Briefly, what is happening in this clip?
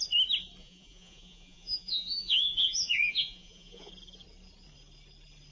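Oriental magpie-robin (kacer) singing.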